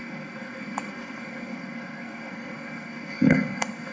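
A few computer mouse clicks over faint room hiss: a small one about a second in, then a sharper click about three and a half seconds in with a lighter one just after.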